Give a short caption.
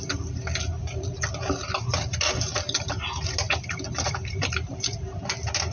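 Close-up eating sounds: pizza being chewed, with wet mouth clicks and lip smacks all through.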